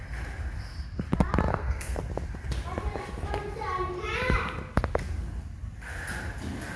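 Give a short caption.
Children's voices talking indistinctly in bursts over a steady low rumble, with a few soft knocks.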